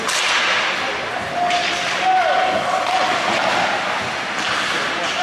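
Ice hockey play in an echoing rink: about four sharp cracks of sticks and puck against the ice and boards, a second or so apart, each ringing out in the arena.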